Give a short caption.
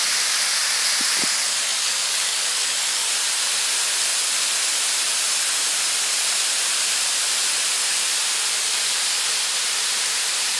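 Waterfall pouring down steep rock ledges: a steady rushing hiss that does not change.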